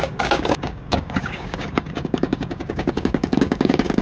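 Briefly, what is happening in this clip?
A wire whisk beating egg and sugar mixture into a yeast sponge in a plastic bowl: fast, rhythmic clicking of the wires against the bowl.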